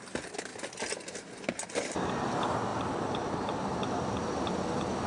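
Keys jangling and clicking for about two seconds, then a diesel car engine starts and runs steadily, with a light regular ticking on top.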